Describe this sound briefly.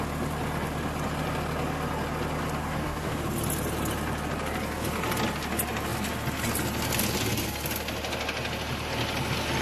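Deutz tractor's diesel engine running steadily at working speed, with a rear-mounted rotary mower driven off the power take-off.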